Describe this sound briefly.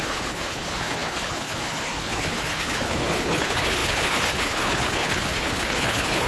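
Steady rush of wind buffeting the microphone, with road noise, from a vehicle moving along a road.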